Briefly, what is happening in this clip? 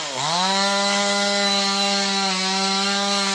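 Vulcan VSL550 55 cc two-stroke chainsaw running.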